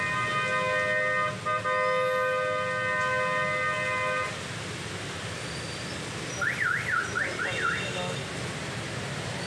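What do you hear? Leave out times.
Street traffic in heavy rain: a steady hiss of rain with engines running underneath.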